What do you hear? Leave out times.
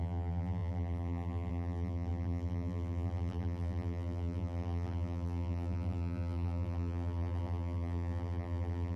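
Komatsu crawler bulldozer's diesel engine running steadily as the dozer pushes soil with its blade.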